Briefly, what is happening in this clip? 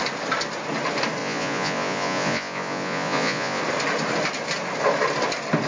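Muddy water and gravel pouring down the stepped steel chute of an alluvial gold washing plant: stones rattle and clatter against the metal over a steady rush of water.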